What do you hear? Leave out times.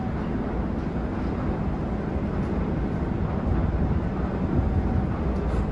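Steady low rumble of the car ferry's engines as it manoeuvres in to dock.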